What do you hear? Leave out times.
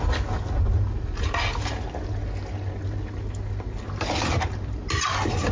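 A utensil stirring thick, creamy bow-tie pasta in a stainless steel pot.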